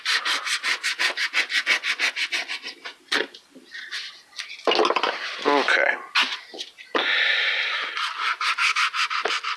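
A steel knife blade being honed on a hand-held sharpening stone: quick back-and-forth scraping strokes, about seven a second at first, then a louder grating burst with a brief squeal about halfway through, and a run of steadier rubbing strokes near the end.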